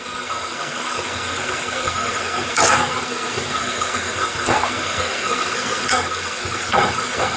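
Breadfruit chips deep-frying in hot oil in a metal kadai: a steady sizzle, with a few sharp clinks of a wire skimmer against the pan, the loudest about two and a half seconds in.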